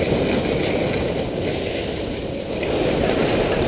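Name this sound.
skis on snow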